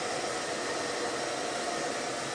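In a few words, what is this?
hair dryer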